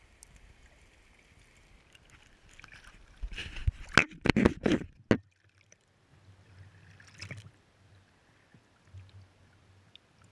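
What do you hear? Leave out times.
Shallow river water lapping and trickling over rocks close by, broken by loud splashing as a hooked jack coho salmon is landed and handled in the shallows.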